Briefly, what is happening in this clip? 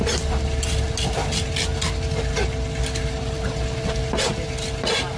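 A filleting knife cutting and scraping through a flatfish on a plastic cutting board: a run of short clicks and knocks as the blade taps and scrapes the board.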